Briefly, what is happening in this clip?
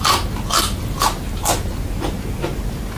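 A man chewing a mouthful close to the microphone.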